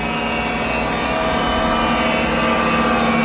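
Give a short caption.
A 2007 Clausing CV1640CNCF CNC turning center running a sample program, giving a steady mechanical whine made of several fixed pitches.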